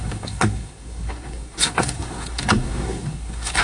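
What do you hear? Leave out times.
Car keys jangling and clicking in short bursts, handled at the ignition of a Citroën C4.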